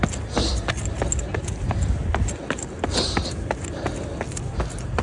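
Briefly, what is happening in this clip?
Running footsteps of a runner going up outdoor concrete stairs.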